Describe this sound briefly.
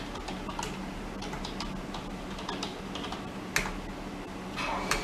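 Typing on a computer keyboard: irregular key clicks coming in short runs.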